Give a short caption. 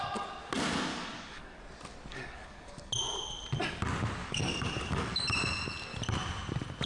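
Basketball bouncing again and again on a hardwood court, irregularly, with short high-pitched sneaker squeaks on the wooden floor in between.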